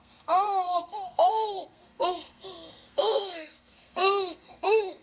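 Eight-month-old baby vocalizing into a clear plastic cup held over her mouth: a quick run of about eight short calls, each rising and falling in pitch, like babbling laughter.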